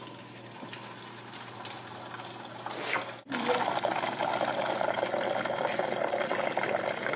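Refrigerator door water dispenser pouring a stream of water into a paper cup, with a low steady hum. The sound breaks off for a moment near halfway and comes back louder.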